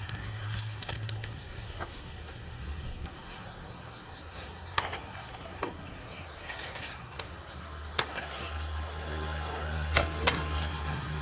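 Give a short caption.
Water splashing and sloshing as hands scrub a mass of small raw frogs in a stainless steel bowl, with a steady low hum in the background later on.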